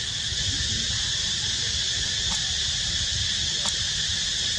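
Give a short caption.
Steady chorus of insects: a constant high buzzing at two pitches that never breaks, over a low rumble.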